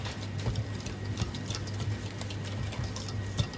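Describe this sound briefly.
Wire whisk scraping and clinking against a stainless steel bowl, stirring chopped leek into a sesame-oil sauce in quick irregular strokes. Underneath is a steady low hum.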